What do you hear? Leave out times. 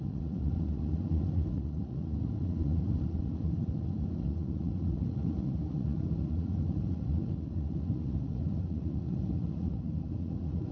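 Boeing 767 on its take-off run, heard from inside the passenger cabin: a loud, steady low rumble of the engines at take-off power and the wheels on the runway.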